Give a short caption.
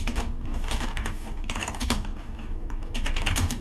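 Typing on a computer keyboard.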